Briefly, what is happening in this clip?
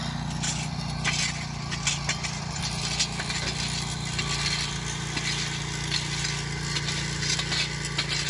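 Small petrol engine of a portable rail track-maintenance machine running steadily, with frequent metallic clinks and knocks of tools and rail fittings.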